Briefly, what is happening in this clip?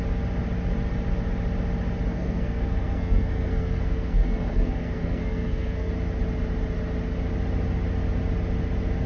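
Chevy Traverse's 3.6-litre V6 held at a fast idle around 1,500 RPM, with occasional pops and hesitations from a misfire on cylinder 4, which the owner suspects is a worn spark plug.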